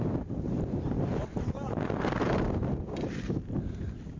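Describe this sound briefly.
Strong wind blowing across the camera's microphone.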